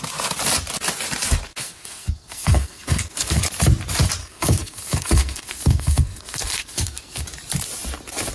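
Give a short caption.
Plastic-wrapped tissue packs crinkling and a run of light knocks and taps as household items are set onto wooden cabinet shelves.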